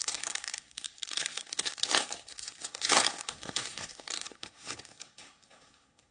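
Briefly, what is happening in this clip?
Foil wrapper of a 2019-20 Prizm Basketball retail pack crinkling and tearing as it is opened by hand.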